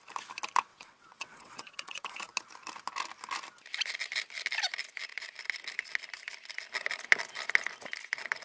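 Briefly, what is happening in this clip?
Socket ratchet and metal hand tools clicking and clinking as a 13mm deep socket on an extension is fitted to an exhaust manifold bolt.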